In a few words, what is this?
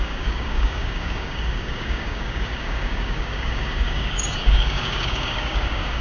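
ambient noise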